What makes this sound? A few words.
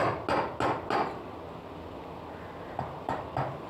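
mallet and chisel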